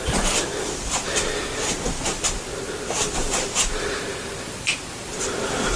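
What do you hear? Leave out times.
A series of faint, irregular clicks and ticks.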